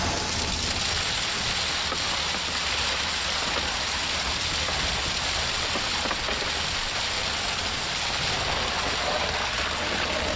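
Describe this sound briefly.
Wet ready-mix concrete gushing and splattering out of a concrete pump truck's hose into a rebar-caged column footer, a steady rushing sound.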